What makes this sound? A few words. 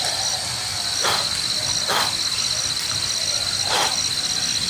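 rooster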